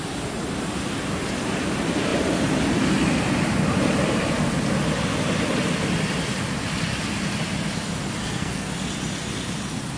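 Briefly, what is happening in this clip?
A vehicle passing.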